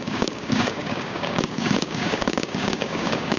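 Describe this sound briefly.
Fireworks display.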